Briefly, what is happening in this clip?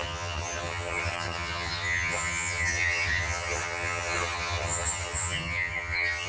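Running stream with small birds chirping and twittering over it in short, scattered calls.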